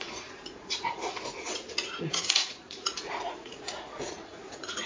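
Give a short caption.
Close-up eating sounds: noodles slurped from a paper cup and a spoon clinking and scraping against a small glass cup, in short irregular bursts.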